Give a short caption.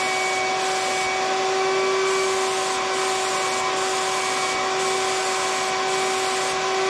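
A spray gun's motor-driven air supply running steadily with a constant hum. The gun hisses on and off in short passes as dye is sprayed onto a guitar body.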